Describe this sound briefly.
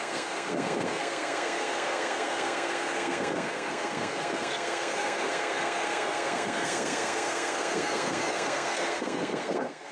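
JR KiHa 11 diesel railcar's engine.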